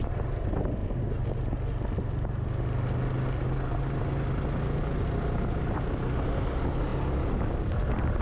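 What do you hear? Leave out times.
Small automatic motor scooter riding along at road speed, a steady engine drone with road noise.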